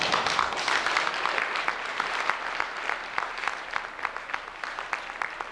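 Audience applauding: a dense patter of hand claps that thins out to scattered claps near the end.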